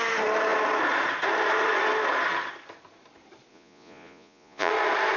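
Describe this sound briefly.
Hand-held immersion blender running in a glass jar of liquid shake mix, switched on and off in runs.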